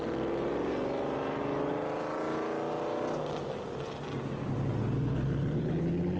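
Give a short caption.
Sports cars driving past one after another, engines revving as they accelerate, with repeated rising sweeps in pitch as they pull through the gears.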